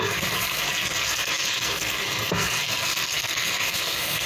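Chopped tomatoes, peppers and carrots sizzling in oil and butter in a steel pot as they are stirred with a spatula. There are two sharp knocks against the pot, just after the start and about two and a half seconds in.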